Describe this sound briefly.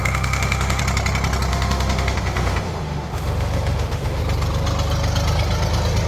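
IMT 549 DV tractor's diesel engine running steadily while it drives a rear-mounted atomizer mist-blower sprayer, whose fan adds a rushing hiss over the engine note.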